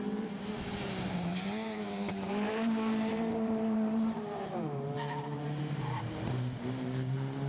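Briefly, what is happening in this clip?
Rally cars on a tarmac sprint stage, their engines revving hard: the pitch climbs through the gears and drops as they lift off and brake for corners, several times over, with tyre squeal as they slide.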